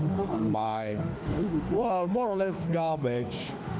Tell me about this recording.
A man from Africa is looking for a video projector at the "Valtteri" flea market in Vallila, Helsinki.